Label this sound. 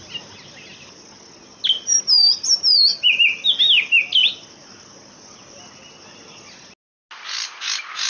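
songbird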